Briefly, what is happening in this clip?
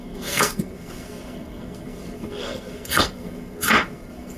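Kitchen knife cutting bell peppers on a wooden chopping board.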